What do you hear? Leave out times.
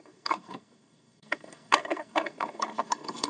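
Close handling noise of a small doll and its clothes.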